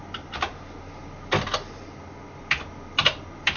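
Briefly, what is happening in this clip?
Computer keyboard being typed: about a dozen separate keystrokes at an uneven pace, as a Wi-Fi password is entered.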